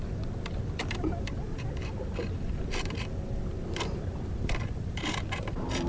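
Scattered clicks and scrapes as hands unhook a flounder on a granite rock, with the fish and the lure tapping against the stone, over a steady low rumble.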